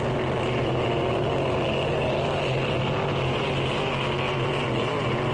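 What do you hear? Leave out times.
Racing hydroplane engines running flat out in a steady, loud drone.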